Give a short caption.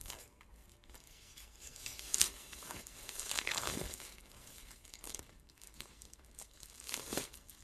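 Plastic shrink-wrap crinkling and tearing as it is pulled off a stack of cardboard game tiles.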